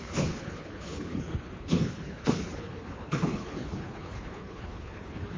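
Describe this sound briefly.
Fingertips tapping the glass touchscreen of a mall directory kiosk: a handful of sharp, uneven taps over a steady background rumble.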